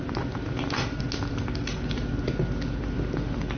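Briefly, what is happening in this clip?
Five-week-old kitten eating soft food from a plate, newly on solid food: faint, irregular small chewing and licking clicks.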